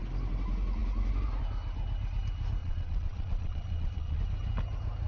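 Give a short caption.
Honda CBR900 Fireblade's inline-four engine running at low speed as the motorcycle rides over cobblestones, a steady low rumble with a few sharp knocks from the bike jolting on the uneven stones.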